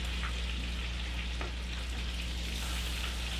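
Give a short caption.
Thick-cut pork belly sizzling steadily in a frying pan over low heat, with a few faint pops, over a steady low hum.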